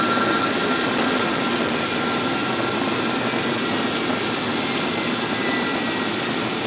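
Steady cabin noise of a jet airliner on approach, heard from a window seat beside the wing-mounted engine: an even rush of engine and airflow with a faint high whine.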